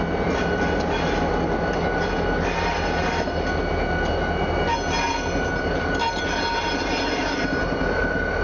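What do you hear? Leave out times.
Diesel-electric freight locomotives passing close by, engines running with wheels rolling on the rails.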